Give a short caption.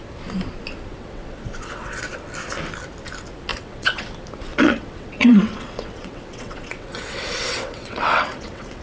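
A person chewing Thai papaya salad close to the microphone, with irregular sharp crunches and clicks.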